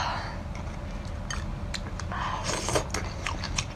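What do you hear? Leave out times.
Close-up eating sounds of a person biting small snails off metal skewers and chewing them.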